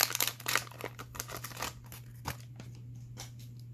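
Foil Pokémon booster pack wrapper crinkling as it is handled with the cards, dense for the first two seconds and then thinning to a few light rustles and clicks.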